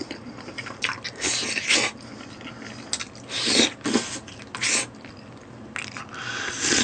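Close-up mouth sounds of a man biting and chewing a piece of boiled kabocha squash with spicy braised beef short rib: irregular wet chewing smacks, with a louder, longer mouth sound near the end.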